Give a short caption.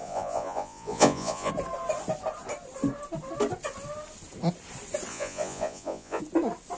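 Domestic hens clucking faintly, a scatter of short calls with a few longer held notes.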